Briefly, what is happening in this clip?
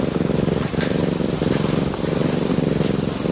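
Domestic cats purring softly, close up, a faint steady low purr.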